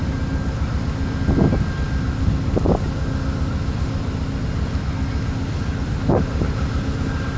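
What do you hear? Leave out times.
Amtrak diesel locomotive idling while standing at the station, a steady hum. Now and then a short knock sounds.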